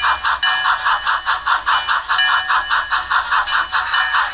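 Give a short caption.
Sound-equipped On30 model steam locomotive, its Tsunami sound decoder playing steam exhaust through the model's small speaker: quick, even chuffing that runs steadily as the locomotive moves.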